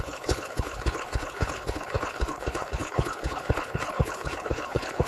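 Vintage single-cylinder stationary engine running steadily, its exhaust beating about five times a second.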